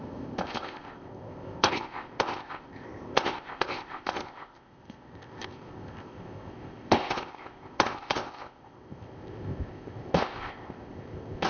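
A pistol firing in competition, a dozen or more sharp shots mostly in quick pairs a fraction of a second apart. The groups are separated by pauses of a second or more as the shooter moves between positions, and each shot leaves a short echo.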